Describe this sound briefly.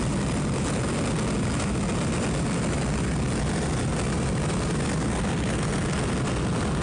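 Steady road and engine noise of a moving car heard inside its cabin: a constant low rumble from tyres and engine.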